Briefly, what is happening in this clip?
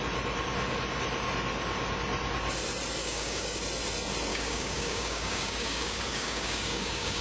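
Toilet roll and kitchen towel converting line running: a loud, steady machinery noise with a hum and a few faint steady tones.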